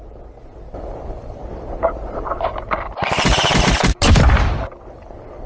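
Airsoft electric rifle firing a rapid burst of shots, starting a little past halfway and lasting about a second and a half before stopping abruptly.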